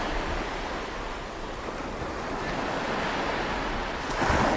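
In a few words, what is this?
waves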